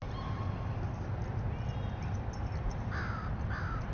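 Two short falling bird calls near the end, over a steady low rumble of outdoor ambience.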